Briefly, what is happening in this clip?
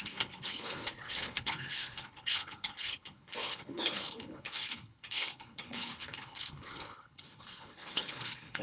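Hand ratchet wrench clicking in quick, uneven strokes as a bolt is turned during suspension and steering work.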